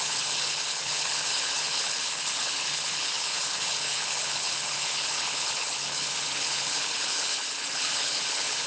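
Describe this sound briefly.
Cuttronix CM-10S3 single-phase 230 V, 3.0 kW core drill motor running steadily under load, turning a 200 mm core bit as it cuts: an unbroken motor whine with a strong high hiss.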